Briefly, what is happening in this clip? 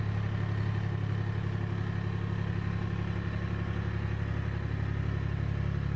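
Mahindra 3525 tractor's three-cylinder diesel engine running steadily while the tractor works a box blade through dirt.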